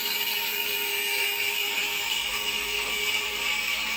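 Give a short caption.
Electric mixer grinder grinding sugar into powder.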